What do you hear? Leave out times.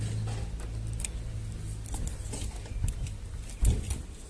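Handling noise of a rotary hammer's metal depth-stop rod being fitted into the side-handle clamp: scattered light clicks and rattles.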